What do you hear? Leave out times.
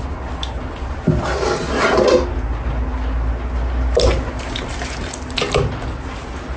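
Lamb chops being laid into a biryani pot: a few soft, wet squishes and light knocks.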